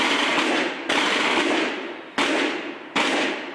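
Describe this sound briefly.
Marching snare drums of a military drum-and-bugle band (banda de guerra) beating a steady march cadence.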